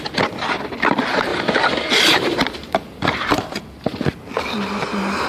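Handling noise of a handheld phone: repeated sharp clicks, knocks and rustles as it is moved about. A breathy sniff about one and a half seconds in, as a scented candle is smelled.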